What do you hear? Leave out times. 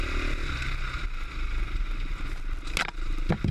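Off-road motorcycle engine running steadily while riding a rough, stony dirt track, with clatter and scraping from the bike over the rocks. A few sharp knocks stand out, about four across the stretch.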